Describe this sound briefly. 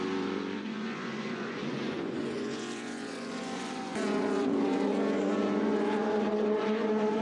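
Historic racing sports cars at full throttle passing at speed, among them the Abarth Osella PA1 with its high-revving 2-litre straight-four. The engine notes rise and fall through the revs and drop in pitch as each car goes by, with abrupt changes where separate passes are joined.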